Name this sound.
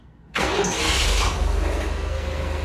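truck engine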